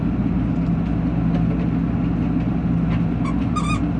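A steady low hum runs under the whole stretch. About three and a half seconds in come four short, high, wavering chirps in quick succession.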